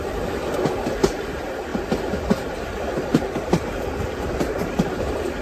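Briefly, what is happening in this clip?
Passenger coaches of a steam-hauled train rolling along the track, the wheels clicking over rail joints over a steady rumble, heard from the open end platform of a coach.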